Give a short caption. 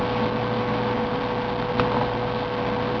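Steady low hum and hiss with a constant tone through it, and four faint, brief ticks spread across it.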